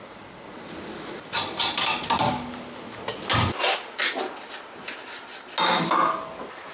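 Short metallic clinks and taps of a steel spanner on the belt-tensioner bolt and bracket of a compressor mount, and of metal fittings being handled, in small clusters with quiet gaps between.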